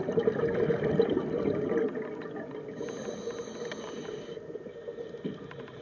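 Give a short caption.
Scuba diver breathing through a regulator underwater.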